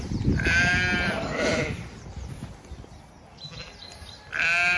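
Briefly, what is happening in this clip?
Zwartbles sheep, ewes and lambs, bleating over and over.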